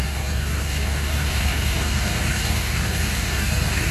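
Steady low rumble of a Dodge Ram pickup's engine pulling slowly ahead at low revs, towing a dead Jeep on a chain.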